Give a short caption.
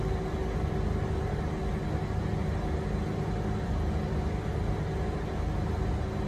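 Steady low mechanical hum with a hiss over it, like a boat engine idling.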